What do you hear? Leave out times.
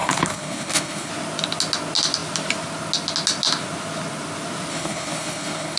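A plastic paddle hairbrush with pink bristles handled right at the microphone, making runs of quick, light plastic clicks and ticks.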